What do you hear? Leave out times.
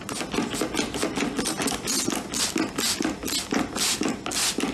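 A cloth wiping back and forth over a computer monitor's casing.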